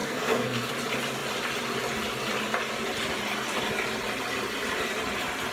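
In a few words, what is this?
water tap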